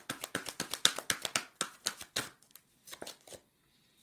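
A deck of tarot cards being hand-shuffled in an overhand shuffle: a rapid run of crisp card slaps, about seven a second, thinning out and stopping about three and a half seconds in, with one last tap of the deck near the end.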